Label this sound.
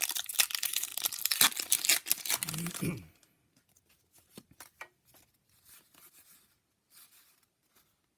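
booster pack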